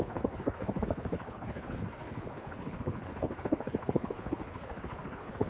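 KDK 56-inch industrial ceiling fan (model B56X5) running, with a rapid, uneven clicking rattle over the steady whoosh of the motor and blades.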